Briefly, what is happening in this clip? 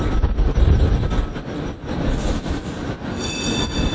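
PCC streetcar 1057 pulling away and running off along its track, with the motors and steel wheels rumbling on the rails.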